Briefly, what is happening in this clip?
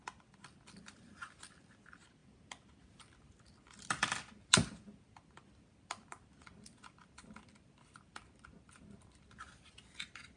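Scattered small plastic clicks and taps as the clip-fastened plastic shell of a DJI Mavic Air drone is prised apart with a plastic card and handled.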